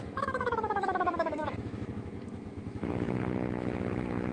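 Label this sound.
motorcycle engine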